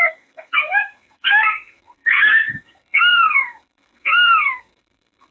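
Caged Alexandrine parakeets calling: about seven short squawking, whistled calls in quick succession, the last two longer and falling in pitch.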